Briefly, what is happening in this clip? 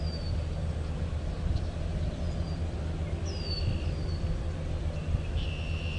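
A bird's short, high, down-slurred chirps, repeated irregularly, with a few brief raspier calls mixed in, over a steady low background rumble.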